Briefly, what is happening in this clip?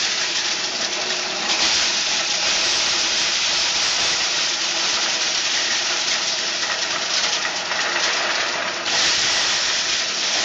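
Electric two-inlet corn sheller running under load, stripping kernels from cobs fed in by hand. It makes a loud, steady, dense noise with a faint motor hum beneath.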